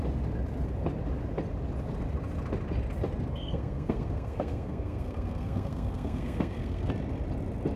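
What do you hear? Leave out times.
ALCO RSD-39 diesel locomotive running as it approaches and passes.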